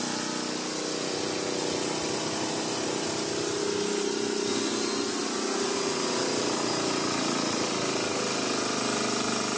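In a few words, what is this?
steam engine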